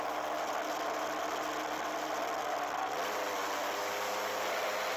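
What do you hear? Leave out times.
Suzuki RMX250S dirt bike's single-cylinder two-stroke engine running steadily at road speed, with wind rushing past the microphone.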